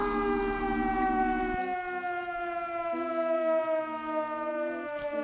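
A siren wailing on one long tone that falls slowly and steadily in pitch as it winds down.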